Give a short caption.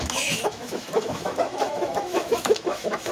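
Rooster clucking in short low calls among scattered sharp clicks.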